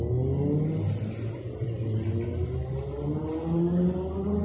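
Jet ski engines revving, their pitch climbing again and again as they accelerate, over a low steady engine drone.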